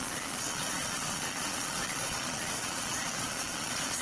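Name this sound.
ambient noise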